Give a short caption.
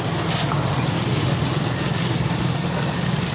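A small engine running steadily at an even idle-like pace, a dense low chugging.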